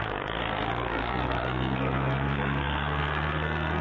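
A motorcycle engine running close by, a steady low hum that swells to its loudest around the middle, over city traffic noise.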